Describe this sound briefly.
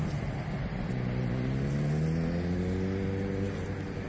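Road traffic.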